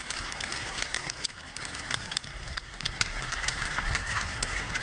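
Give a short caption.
Fully involved fire burning a travel trailer, wooden fence and brush: a steady, dense crackling and popping of burning wood and debris.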